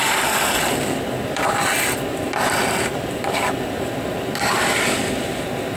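Several short, rough scrapes a second or so apart: a hot soldering iron's flat tip scraping the gold-plated contact fingers off a memory module's edge.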